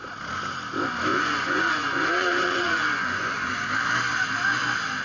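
Several motorcycle engines running together while riders rev them, with one rev rising and falling in pitch near the middle.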